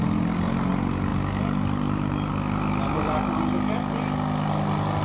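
Garden tractor engine running under load as it pulls a weight sled, a steady engine note that shifts slightly in pitch a few times.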